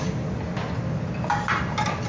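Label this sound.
spatula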